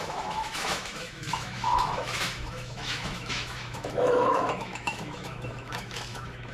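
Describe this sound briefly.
Kitchen work: a knife cutting fish on a plastic cutting board and a chopstick stirring and tapping inside glass canning jars, with scattered clinks and knocks.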